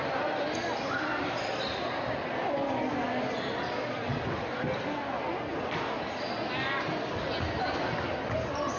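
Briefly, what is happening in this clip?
A basketball being dribbled on a hardwood court in a gymnasium, heard through the steady chatter of a crowd of spectators.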